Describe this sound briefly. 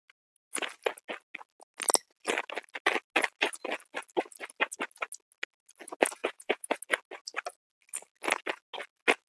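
Crunchy chips being chewed close to the microphone.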